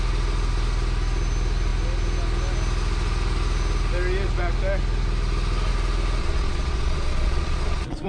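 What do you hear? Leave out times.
Deck-mounted gasoline-engine air compressor running steadily at constant speed, loud and close, feeding air to a diver below.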